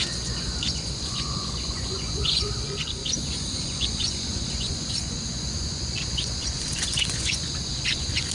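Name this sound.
bird chicks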